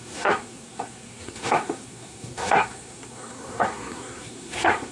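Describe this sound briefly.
Hairless kittens mewing.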